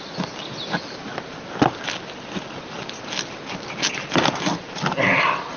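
A knife cutting through frozen cut bait on a plastic cooler lid: a series of sharp clicks and knocks, the loudest about four seconds in. A brief rustle comes near the end.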